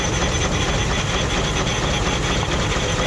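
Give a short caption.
Antique steam traction engine running steadily, driving a generator through a long flat belt from its flywheel: an even, continuous mechanical running sound with a fast fine beat.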